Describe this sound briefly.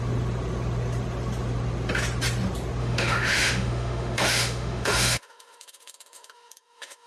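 Metal utensil scraping and clinking against a metal baking pan and an enamelled cast-iron Dutch oven as shredded pork is scraped into the pot, with a couple of sharp knocks of metal on metal over a steady low hum.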